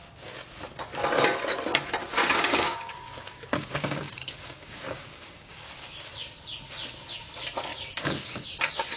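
Food-preparation handling noise at a table: plastic bowls, a bag and utensils clattering and rustling, loudest for a couple of seconds about one and a half seconds in. From about five and a half seconds in, a run of quick high bird chirps repeats several times a second.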